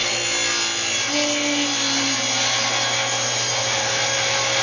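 Table saw running steadily as a board is pushed through the blade on a crosscut sled.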